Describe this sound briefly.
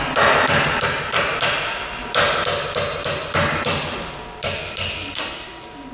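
Ball-peen hammer tapping on a Jacobs drill chuck seated on removal wedges in a bench vise.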